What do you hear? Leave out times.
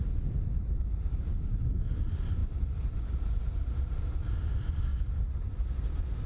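Wind buffeting a microphone inside a motorcycle helmet at riding speed.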